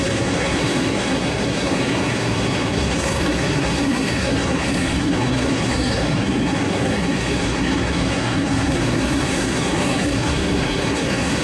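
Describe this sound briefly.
Union Pacific freight train's covered hopper cars rolling past over a level crossing: a loud, steady rumble and rattle of wheels on rail.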